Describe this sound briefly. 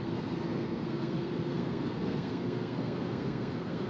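In-cabin noise of a BMW 220d xDrive Gran Coupe cruising at motorway speed: steady tyre and wind noise with a low drone.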